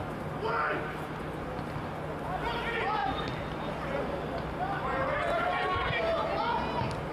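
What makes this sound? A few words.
shouting voices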